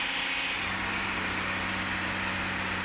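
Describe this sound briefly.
Diesel engine of a worn JCB JS200SC crawler excavator running steadily under load as the machine climbs onto a lowbed trailer, with a growling hydraulic pump.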